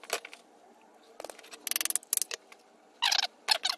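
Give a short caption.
Hand tools working the bolts and timing cover on a VQ35DE V6 engine.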